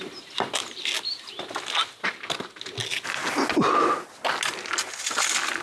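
Footsteps of a mountain porter climbing under an 80 kg load of cement on an A-frame carrier: irregular steps and knocks on rock.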